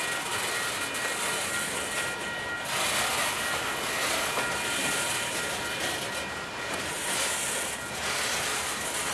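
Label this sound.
freight train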